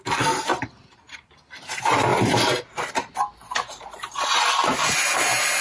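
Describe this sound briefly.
Rusty pressed-steel toy truck parts handled on a steel workbench, with irregular clinks, knocks and scrapes of metal on metal.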